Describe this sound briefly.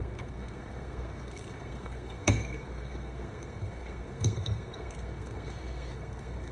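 Metal fork clicking against a ceramic plate as chicken meat is picked off the bone.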